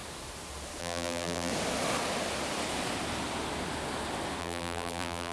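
Mediterranean surf washing on a sandy beach: a steady rush of water, swelling louder about half a second in as a wave breaks and runs up the shore.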